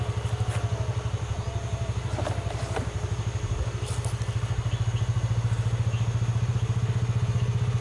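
A vehicle engine idling steadily, with an even, rapid low pulse.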